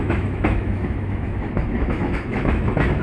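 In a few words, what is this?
train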